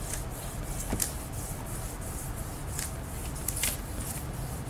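Short, scratchy strokes and rustles of paper being worked on by hand at a desk, about a dozen irregular strokes, over a low steady hum.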